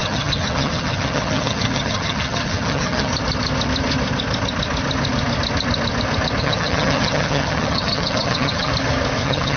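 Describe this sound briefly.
Vintage farm tractor engine running steadily at low speed as the tractor climbs steel loading ramps into a truck.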